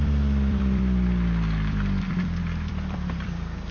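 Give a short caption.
Toyota Echo's four-cylinder engine heard at the tailpipe through a Scion xA TRD (Borla) axle-back muffler and a 4-2-1 header.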